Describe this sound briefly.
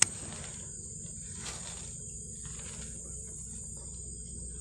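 Steady high-pitched drone of insects in the surrounding vegetation.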